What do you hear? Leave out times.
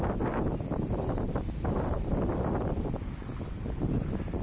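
Strong wind buffeting a phone microphone, a dense low rumble that swells and eases in gusts.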